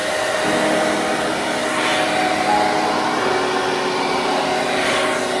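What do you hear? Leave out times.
Conair hand-held hair dryer running on its high setting: a steady, loud rushing of air and motor noise.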